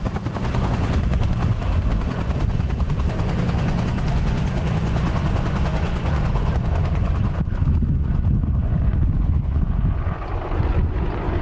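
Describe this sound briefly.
Bell UH-1H Huey helicopter, a single turboshaft engine driving a two-blade main rotor, running loud and steady while it hovers low over water, drafting through its snorkel hose with rotor wash spraying the surface.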